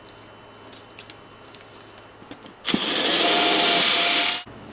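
Cordless drill boring into the sailboat's hull to oversize a screw hole: one loud run of about a second and a half, with a steady whine, that starts about three seconds in and stops abruptly. Before it there are light rustles and taps of paper and tape.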